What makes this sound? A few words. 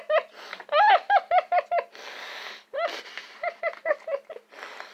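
human voice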